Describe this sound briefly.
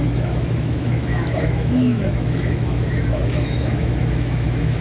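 Restaurant room tone: a steady low ventilation hum with faint background voices and a few light clicks.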